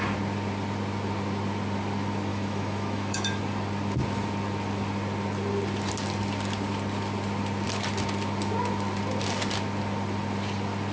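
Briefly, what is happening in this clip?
A steady low hum with a few scattered knocks and clatters of kitchen things handled on a table.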